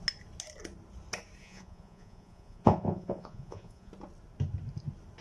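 Kitchen handling noises at the stove: scattered light clicks and knocks of utensils or containers, the loudest a knock about three seconds in.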